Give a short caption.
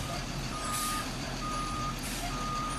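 Garbage truck's reverse alarm beeping at an even pace over its steady idling engine. A few short sharp noises are mixed in.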